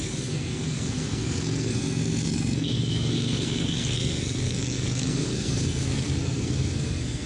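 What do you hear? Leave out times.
Motor vehicle engines running at low speed, dominated by a steady low engine drone, as a motorcycle column passes through city traffic.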